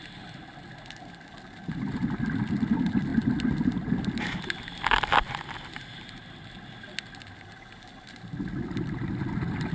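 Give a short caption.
Scuba diver breathing through a regulator underwater.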